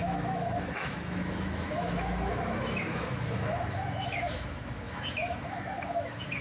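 Birds chirping in many short falling notes, with a lower call repeated about four times at even spacing and a single sharp click about a second in.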